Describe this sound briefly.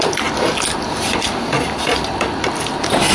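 Close-up eating sounds of fuchka being chewed: crisp puri shells crunching.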